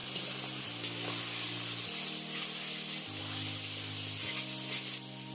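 Marinated duck meat sizzling in hot mustard oil in an iron wok, stirred and scraped with a spatula. The sizzle's hiss drops a little about four and a half seconds in.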